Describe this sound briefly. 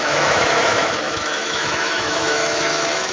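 Vertical rotary cutter running steadily and milling Kashmir willow from a cricket bat blade that is fed past it on a clamped carriage.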